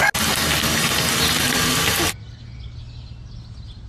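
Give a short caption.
Lamb meat sizzling as it fries in a pan, with a utensil clicking and scraping against the pan as it is stirred.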